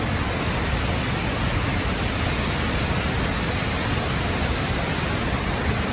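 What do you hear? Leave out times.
Wallace Falls in heavy flow: the steady rushing noise of a large waterfall and its cascade.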